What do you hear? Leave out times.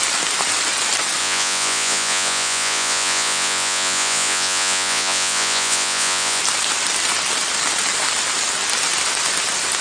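Steady rain falling on the ground and foliage: a dense, even hiss of countless drops that holds at one level throughout.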